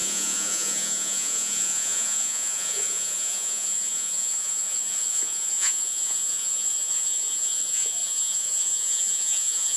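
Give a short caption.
Insects buzzing in a steady, high-pitched drone, with a few faint clicks and short chirps over it.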